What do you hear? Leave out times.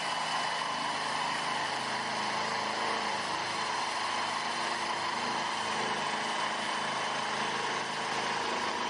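A hand-held power drill spinning a DC motor used as a generator.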